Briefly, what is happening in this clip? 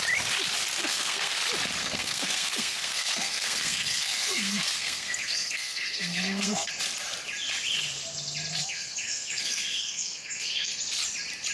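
Forest ambience of many birds chirping.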